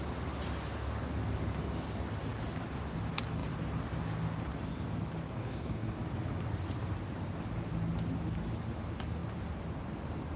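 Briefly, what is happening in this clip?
Crickets chirping steadily in a constant high-pitched trill.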